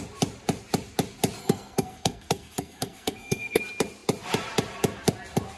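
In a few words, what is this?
rubber mallet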